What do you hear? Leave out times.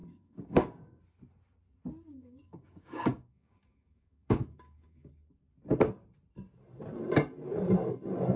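Large ceramic bowls being set down and knocked upside down on a tabletop: a string of sharp knocks.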